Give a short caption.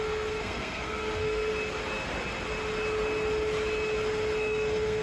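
A steady, single-pitched hum that drops out briefly a few times, over an even hiss of background noise.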